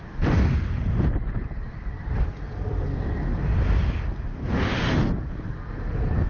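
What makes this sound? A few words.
wind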